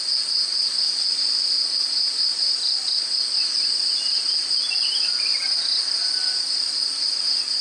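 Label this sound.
insects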